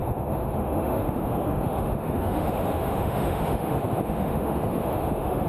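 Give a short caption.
Wind buffeting the microphone of an action camera held out on a pole during a tandem paraglider flight: a steady, loud rush of wind noise.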